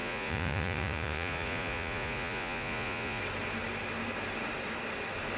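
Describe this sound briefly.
MiG-31 jet engines on the takeoff run.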